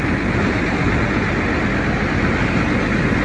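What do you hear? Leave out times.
Steady rumble of road traffic under a concrete overpass.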